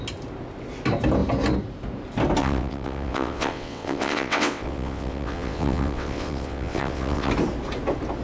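A bucket seat being set down into a stripped car's floor and shifted into place, with a string of knocks and scrapes against its mounts and the roll cage, then creaks and bumps as someone climbs in and settles into it. A steady low hum runs under the second half.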